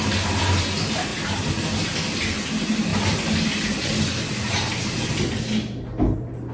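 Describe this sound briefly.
Kitchen faucet running steadily.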